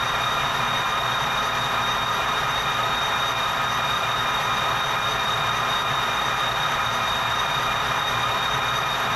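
SoundTraxx Tsunami sound decoders in HO scale model diesel locomotives playing a steady idling engine sound through their small onboard speakers, with a few high tones held throughout.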